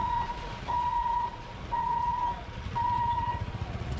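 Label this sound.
level crossing buzzer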